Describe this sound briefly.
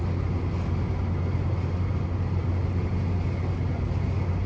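Cabin noise inside a Chevrolet Onix Activ cruising at about 116 km/h: a steady mix of engine, tyre and wind noise with a deep drone.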